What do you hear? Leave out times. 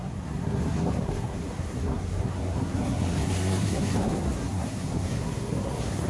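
Lifted Ford F-250 turbo diesel pickup driving through deep floodwater: the engine's steady low drone under a loud rushing hiss of water spray thrown up by the tyres, with wind buffeting the microphone.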